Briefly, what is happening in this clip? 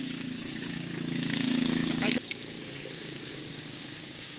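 A small engine humming steadily, growing louder.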